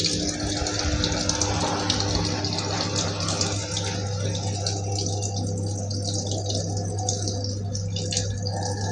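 Water running steadily into the drum of a Samsung 7 kg top-load washing machine as it fills at the start of a wash cycle.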